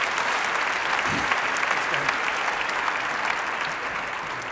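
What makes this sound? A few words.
audience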